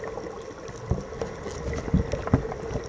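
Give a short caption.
Underwater recording close beneath the surface: water rushing and bubbling around the camera, with frequent irregular knocks and splashes over a steady low hum.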